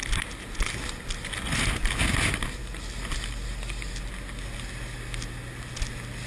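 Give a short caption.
Wind gusting across the open deck of a research ship in heavy seas, buffeting the microphone, with waves and spray rushing along the hull and a few sharp knocks.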